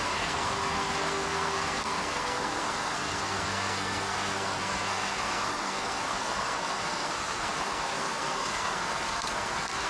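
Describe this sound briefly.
Steady rush of water pouring over a small river weir.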